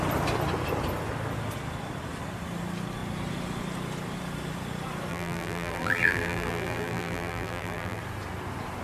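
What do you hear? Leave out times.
Street traffic.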